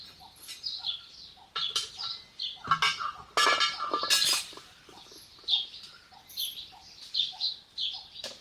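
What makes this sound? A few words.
spatula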